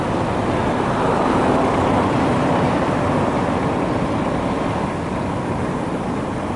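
A steady outdoor rumble of vehicles. It swells about one and a half seconds in and then slowly eases off.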